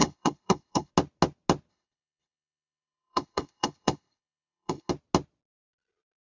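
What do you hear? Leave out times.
Small hammer tapping rapidly on a die-cast Dinky Toys Coles mobile crane, peening over a rivet.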